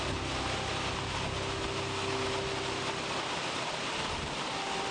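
Waterfall rushing steadily: a dense, even noise of falling water.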